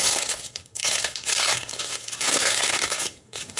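Packaging crinkling as it is handled, in several short bursts of rustling with brief pauses between them.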